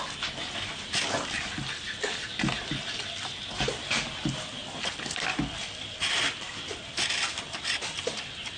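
Hands squeezing and crumbling freshly grated coconut in a stainless steel bowl: irregular rustling and squishing with light clicks of fingers against the bowl.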